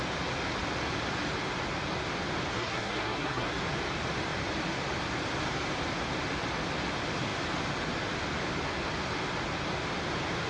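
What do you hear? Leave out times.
Steady, unchanging rushing noise with a faint high steady tone running through it.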